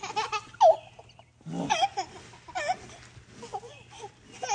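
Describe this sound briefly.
A toddler boy laughing and squealing in several short, high-pitched bursts, with a little babbling in between.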